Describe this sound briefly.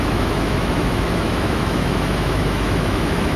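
Steady rushing background noise with a low, even hum underneath and no change or sudden sounds.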